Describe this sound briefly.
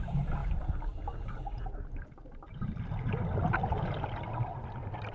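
Underwater scuba diving sounds.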